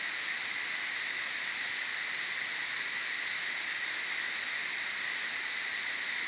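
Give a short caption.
Steady hiss of a tall waterfall pouring onto rocks, with insects droning in steady high tones over it.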